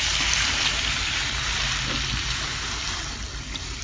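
Half-and-half poured into a hot pan of butter and minced garlic, with a steady sizzling, pouring hiss that fades toward the end.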